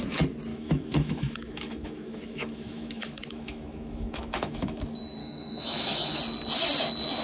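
Plastic front cover of an SMA Sunny Boy inverter clicking and knocking against the housing as it is handled and fitted back on. A quick flurry of clicks comes in the first second and a half, then scattered taps. Near the end there is a scraping rustle, with a faint high steady whine over the last couple of seconds.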